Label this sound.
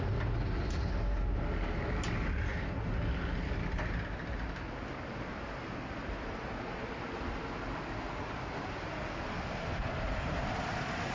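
rushing water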